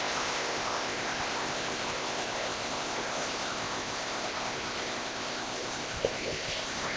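Waterfall pouring over rocks close by, a steady, even rush of water.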